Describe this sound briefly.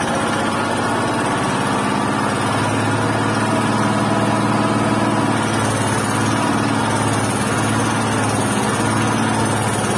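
Small stationary engine running steadily as it drives a cassava grinder while peeled cassava roots are fed into the hopper.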